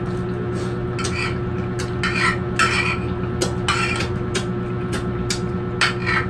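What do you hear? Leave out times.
Light clatter and scraping of food being picked from bowls and plates during a meal, in scattered short bursts, over the steady hum of an electric wall fan.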